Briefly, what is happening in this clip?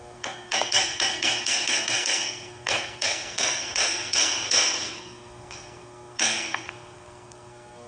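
Rapid metallic clicking from the cast-iron lathe tailstock as its handwheel is spun by hand.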